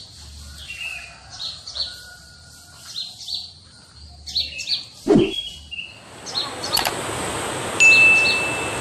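Short high chirping calls repeat over a quiet background. About five and a half seconds in there is a loud falling sweep, and then a steady rush of flowing river water takes over, with one sharp click and a brief high tone.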